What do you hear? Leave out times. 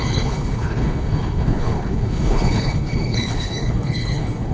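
Iyotetsu 2000 series streetcar, a former Kyoto City tram, heard from inside the car as it runs slowly: a steady low rumble of the running gear, with steel wheels squealing on the rails.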